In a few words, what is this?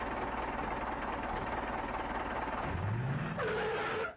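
tractor engine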